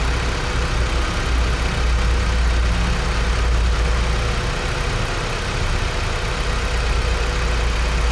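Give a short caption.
Dodge Journey's engine being started: a few clicks.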